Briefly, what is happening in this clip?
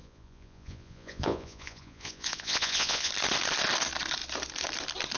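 Foil wrapper of a Panini Elite Extra Edition baseball card pack being torn open and crinkled by hand.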